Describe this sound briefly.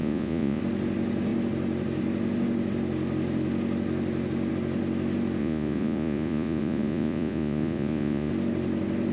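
Honda CBR600RR's inline-four engine started: a short burst of cranking.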